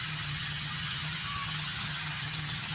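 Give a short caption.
Engines of a quad ATV and an old pickup truck running at low speed as they pass close by on a wet street, over a steady hiss.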